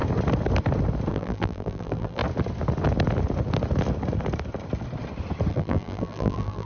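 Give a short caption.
Riding aboard a roller coaster train: wind buffeting the microphone over the rumble and clatter of the train's wheels on the steel track.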